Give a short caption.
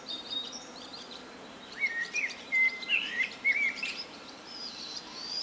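A bumblebee buzzing in flight.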